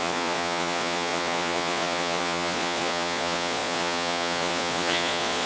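Iguazu Falls: the steady rush of large waterfalls pouring down into the river gorge, an even, unbroken noise of falling water.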